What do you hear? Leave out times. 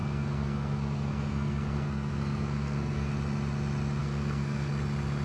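Bandit wood chipper running hard at full throttle, a loud steady engine drone.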